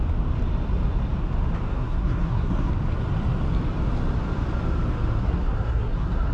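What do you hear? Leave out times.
Busy city street traffic: a steady rumble of passing vehicles, with a few brief higher tones standing out in places.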